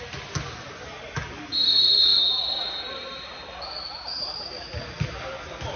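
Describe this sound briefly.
Basketball being dribbled on a hardwood gym floor, with sneakers squeaking and players calling out.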